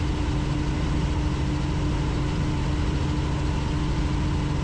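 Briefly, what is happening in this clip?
Helicopter in flight: a steady, unchanging drone of engine and rotor, with a few fixed hum tones over an even rushing noise.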